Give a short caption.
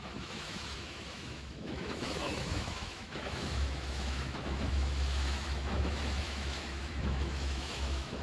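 Wind buffeting the microphone and water rushing past the hull of a boat underway at speed, over the steady low drone of its Suzuki 175 four-stroke outboard.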